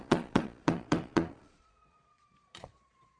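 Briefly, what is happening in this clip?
Hammer tapping plastic wall anchors into a drywall wall.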